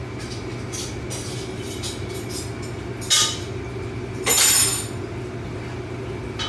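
Steady low hum of reef aquarium pumps, with a sharp clink about three seconds in and a short hissing rustle about a second later, and a few faint ticks.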